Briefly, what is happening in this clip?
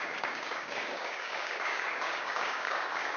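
Audience applauding.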